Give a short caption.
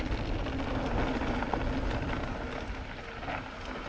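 Wind rushing over the camera microphone on a moving mountain bike, a heavy low rumble with tyre noise and scattered small rattles from the trail, and a faint steady hum beneath.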